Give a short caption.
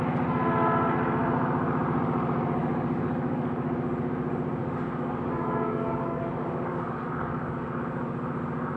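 Diesel locomotive running steadily and slowly fading as the train moves away.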